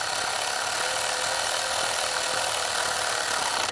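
Cordless electric ratchet motor running steadily as it drives in an ignition coil's hold-down bolt, cutting off abruptly near the end.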